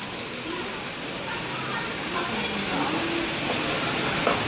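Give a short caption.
A steady, high-pitched chorus of night insects, with faint distant voices and a few light clicks.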